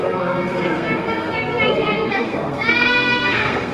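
A woman's high-pitched, wordless crying out, ending in one long wailing cry about three seconds in.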